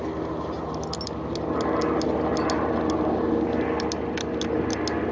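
Logitech G500 gaming mouse's Omron micro switches being pressed by hand, an irregular series of sharp little clicks starting about half a second in, the freshly replaced switch clicking as it should. A steady low drone runs underneath.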